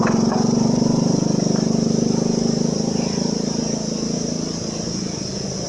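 A small motorcycle engine running and fading steadily as it moves away, over a steady high insect drone.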